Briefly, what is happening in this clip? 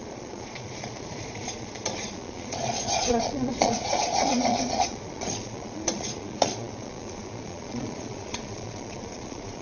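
A spatula stirring and tossing boiled instant noodles with shredded cabbage in a wok over a steady frying sizzle.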